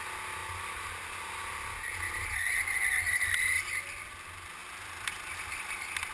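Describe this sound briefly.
Indoor racing go-kart at speed, heard from the driver's seat: its motor note rises and falls as it accelerates and brakes around the track.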